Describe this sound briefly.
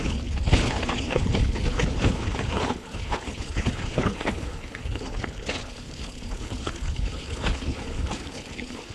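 Mountain bike ridden over a rough trail, heard from a chest-mounted action camera: wind rumble on the microphone and tyre noise, with frequent clatters and knocks as the bike goes over bumps.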